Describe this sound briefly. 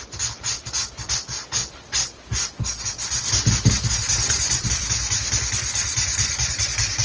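Felt tip of a Promarker alcohol marker rubbing across paper while colouring in.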